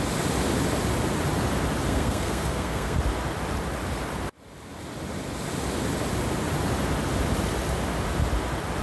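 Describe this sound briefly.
Surf washing in over rocks and a pebble beach, a steady rush of breaking waves.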